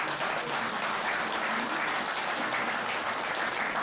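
Audience applauding in a hall, a steady patter of many hands clapping.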